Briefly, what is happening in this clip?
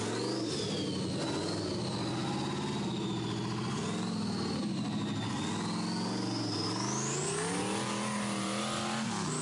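Off-road rock buggy engine revving hard at full throttle in repeated surges, its pitch climbing and dropping again and again.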